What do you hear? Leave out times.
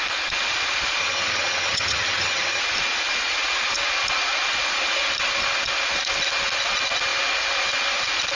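Scattered small clicks and taps of metal tweezers and fingers handling a plastic scale model kit, over a faint steady hiss with a thin high tone.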